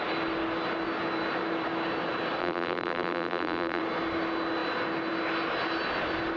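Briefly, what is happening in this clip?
Jet engines of an All Nippon Airways Boeing 787-8, Rolls-Royce Trent 1000 turbofans, on the landing rollout. They make a steady, even rush with a constant low hum running under it.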